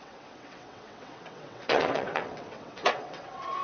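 A sheet-metal gate clattering as it is pushed, about two seconds in, followed a second later by a sharp knock and a brief squeak near the end.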